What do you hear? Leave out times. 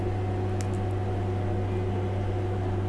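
Scattered light clicks and taps of a loose banana setting powder jar and powder applicator being handled while setting makeup, over a steady low electrical hum.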